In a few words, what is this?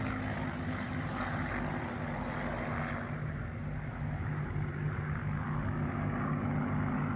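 propeller aircraft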